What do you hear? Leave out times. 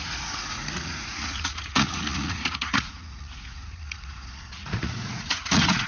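Skateboard wheels rolling on concrete.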